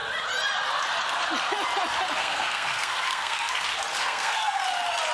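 A studio audience laughing and applauding, a steady wash of clapping with laughter through it.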